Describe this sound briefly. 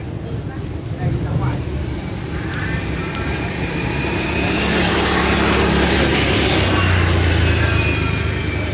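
A motor vehicle passing by.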